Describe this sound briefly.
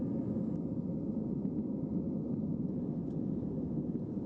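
Airbus A320 during its takeoff roll, heard from inside the cabin: the jet engines at takeoff power together with the runway rumble, as one loud, steady rumble.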